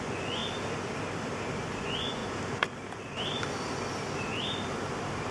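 A bird repeating a short call that rises in pitch and then holds briefly, about once every second and a half, over a steady background hiss. There is one sharp click a little over two and a half seconds in.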